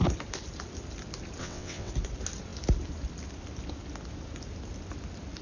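Drops of water falling from wet branches and tapping on leaves and the ground: sparse, irregular soft taps, two of them louder, about a quarter second in and near three seconds in.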